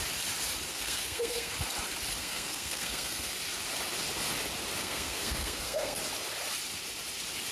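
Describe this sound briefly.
Sheep in a grazing flock bleating.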